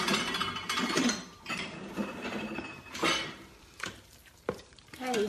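Kitchen dish handling: a small glass bowl is fetched and a metal spoon scoops and scrapes rice pudding out of a stainless steel Instant Pot inner pot. Several clinks, the sharpest just before the end.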